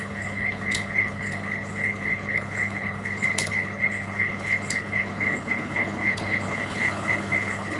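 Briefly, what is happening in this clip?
Lishi LW4 2-in-1 pick working the pin tumblers of a Lockwood lock held in a vise: scattered faint, sharp metallic clicks as the pins are lifted and set.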